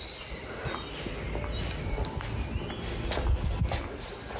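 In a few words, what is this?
cricket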